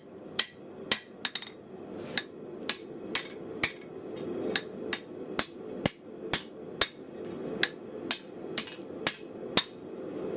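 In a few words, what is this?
hammer on anvil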